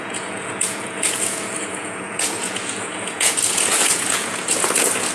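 Plastic packaging crinkling and cardboard rustling as hands unwrap and pull out the parcel's contents, with sharp crackles that come thicker and louder from about three seconds in.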